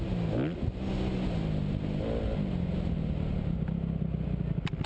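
250cc Honda motocross bike engine revving and easing off, its pitch rising and falling, then dropping to a low, fast, even pulsing about four and a half seconds in as the bike slows, with a few sharp clicks near the end.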